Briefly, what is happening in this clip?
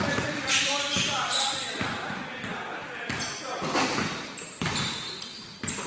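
Basketballs bouncing on a hardwood gym floor, repeated sharp impacts echoing in a large hall, with people's voices throughout.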